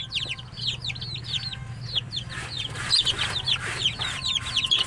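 A brood of native chicken chicks peeping continuously: many short, high, falling peeps, several a second, with one louder peep about three seconds in.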